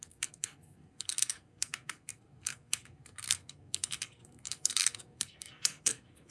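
A small precision screwdriver working on the small metal parts of a posable puppet arm: a run of irregular, sharp light clicks and scrapes of metal on metal.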